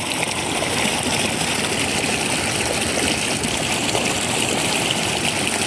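Steady rush of flowing floodwater, still running strongly after heavy rain.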